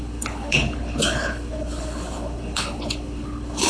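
Scattered small clicks and smacks of people eating corn on the cob coated in crushed spicy chips, about half a dozen spread unevenly, over a low steady hum.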